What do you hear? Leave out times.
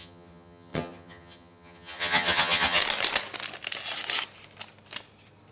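A metal fork beating and scraping melted butter and sugar in a glass mixing bowl: three stretches of rapid clicking against the glass, the last the loudest, with single taps and clinks of the fork on the bowl in between.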